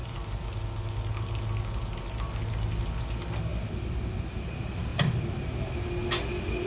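Gemilai 3146 espresso machine humming steadily as a thin stream of water trickles from its E61 group onto the metal drip tray. Two sharp metallic clicks come about five and six seconds in, as the portafilter is unlocked and pulled out of the group.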